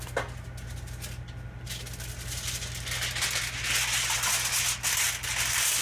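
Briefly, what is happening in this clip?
Aluminum foil crinkling as it is folded and creased around a baking pan.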